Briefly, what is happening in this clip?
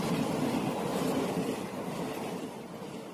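Metre-gauge passenger train's horn blowing one long note as the train passes at speed.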